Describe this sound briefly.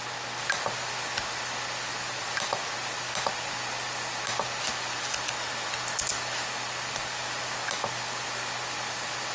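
Computer mouse button clicks, short and sharp, coming at irregular intervals, many in quick press-and-release pairs, over a faint steady hiss.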